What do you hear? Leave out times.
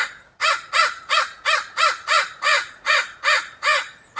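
Crow cawing over and over.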